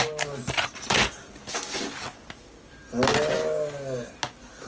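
Plastic DVD keep-case being handled, with a sharp click about a second in and a few lighter clicks. A wordless voice murmurs briefly at the start and again for about a second from three seconds in.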